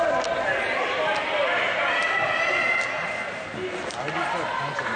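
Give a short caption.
Several people talking and calling out at once in an ice rink, with a few scattered sharp knocks.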